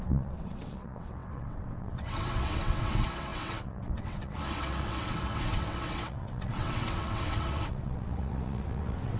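Battery-powered grease gun whirring in three bursts of one to two seconds as it pumps grease, over a low steady rumble, with a sharp click near the end.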